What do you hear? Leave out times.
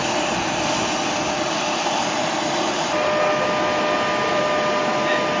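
Jet aircraft noise on the airport apron: a loud, steady hiss.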